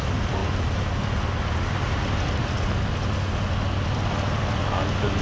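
2018 Harley-Davidson Fat Bob's V-twin engine running steadily under way, with wind noise on the handlebar-mounted microphone.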